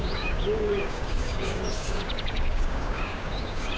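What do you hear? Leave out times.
Wild birds calling throughout.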